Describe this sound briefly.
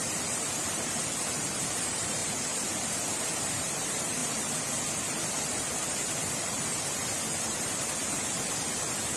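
Shallow rocky stream rushing over boulders in small cascades: a steady, even rush of water.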